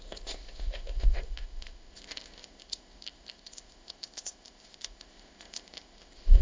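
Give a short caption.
White Lego bricks, plates and bar clips being pressed together by hand: irregular small plastic clicks and clatter.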